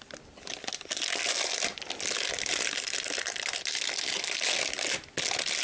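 Clear plastic packaging crinkling and tearing in the hands as it is stripped off a new timing-belt tensioner roller. It starts about half a second in and breaks off briefly near the end.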